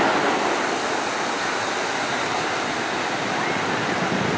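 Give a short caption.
Ocean surf washing up a sandy beach.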